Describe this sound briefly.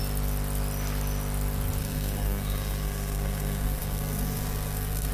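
Steady electrical hum and hiss of a recording's background noise, with faint short high chirps now and then.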